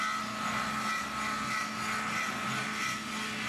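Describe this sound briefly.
Raptor 90 radio-controlled helicopter's two-stroke glow engine and rotor spooling up.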